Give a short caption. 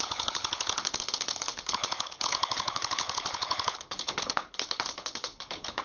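Airsoft guns firing in long bursts of rapid clicking shots, with a few short lulls.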